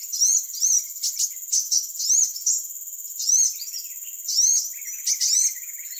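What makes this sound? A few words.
birds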